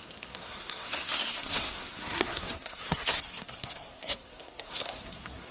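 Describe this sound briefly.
Footsteps crunching through dry fallen leaves and brush, with twigs crackling underfoot in an irregular rhythm.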